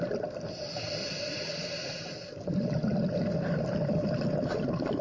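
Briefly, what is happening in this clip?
A scuba diver breathing through a regulator underwater.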